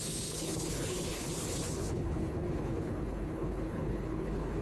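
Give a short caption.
Inside a Scania K250UB city bus, the rear-mounted Scania OC09 engine runs steadily with a low hum.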